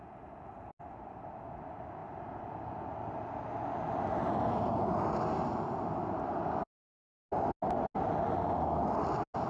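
A road vehicle approaching and passing, its engine and tyre noise swelling steadily over about five seconds. The sound cuts out to silence in several short gaps, including a longer one of about half a second near the end.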